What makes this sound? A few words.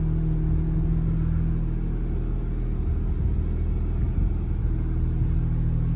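engine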